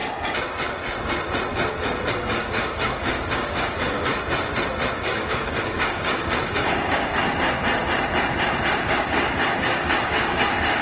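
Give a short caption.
Jeweller's torch flame hissing steadily with a fast, even pulsing as it melts an old ring down in a clay crucible.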